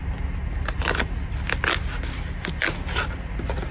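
A cardboard parcel being handled and torn open by hand, heard as a series of short, sharp rips and rustles. The loudest come a little before two seconds and near three seconds in.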